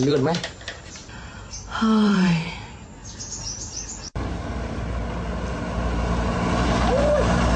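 A short shouted "hey!" and faint bird chirps, then, after a sudden cut, a motorbike engine running with a steady low hum that grows gradually louder.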